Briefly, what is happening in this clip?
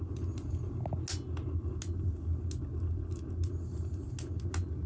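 Motor vehicle running with a steady low rumble, overlaid by frequent short clicks and knocks like rattling.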